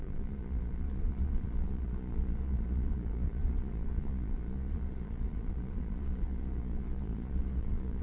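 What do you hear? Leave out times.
A car driving along a road, a steady low rumble of tyres and engine that does not change through the stretch.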